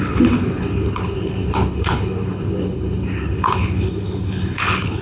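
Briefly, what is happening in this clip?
Scattered light clicks and taps of an eggshell and fingers against a stainless steel mixing bowl as an egg is added to raw chicken.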